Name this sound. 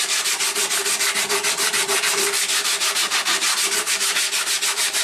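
file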